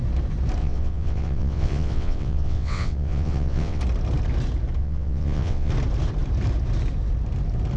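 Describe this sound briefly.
Steady low engine and road rumble inside a vehicle's cab while driving on a wet dirt road.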